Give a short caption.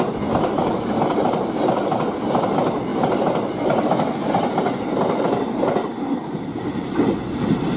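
Diesel locomotive sounding its multi-tone horn in a short blast and running with a steady low engine hum.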